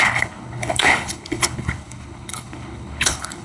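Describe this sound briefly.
A person chewing chunks of Black Hole eating clay in the mouth, with irregular sharp crunches among softer chewing sounds.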